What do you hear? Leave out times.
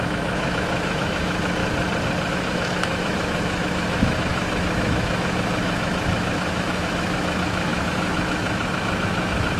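Car engines idling steadily in a queue at a closed level crossing.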